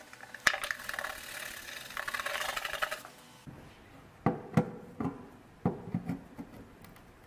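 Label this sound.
hand tools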